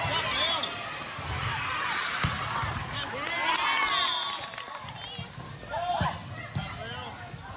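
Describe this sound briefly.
Indoor volleyball rally sounds in a large, echoing gym: sneakers squeaking on the court, the ball being struck now and then with sharp knocks, and players and spectators calling out.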